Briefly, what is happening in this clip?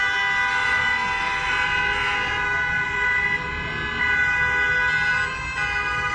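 Many vehicle horns sounding at once in a packed street junction.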